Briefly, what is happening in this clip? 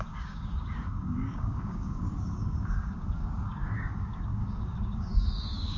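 Crows cawing several times, with small birds chirping high above, over a steady low rumble of wind on the microphone.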